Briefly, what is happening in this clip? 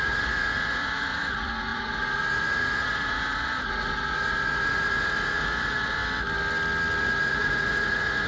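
Sport motorcycle engine heard from on board under hard acceleration.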